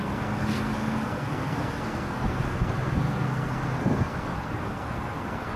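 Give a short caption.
Outdoor road traffic noise.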